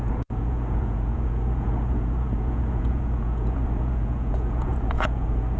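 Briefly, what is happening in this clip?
Steady low rumble of background noise.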